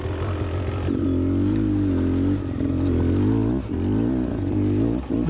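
Beta Xtrainer two-stroke dirt bike engine running at low speed, its pitch rising and falling over and over as the throttle is opened and closed.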